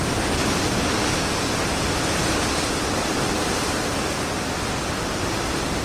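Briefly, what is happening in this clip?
Ocean surf: a steady rush of breaking waves and whitewater, swelling and easing a little.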